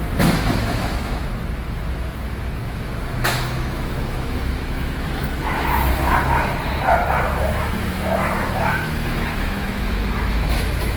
wugu, New Taipei City - Traffic noise
in front of the store, The sound of the store automatic doors, The sound of cars coming and going, Binaural recordings